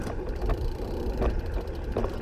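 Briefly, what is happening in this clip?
Outdoor ride noise from a recumbent trike rolling along a paved path beside a road with car traffic: a steady low rumble with a few sharp clicks.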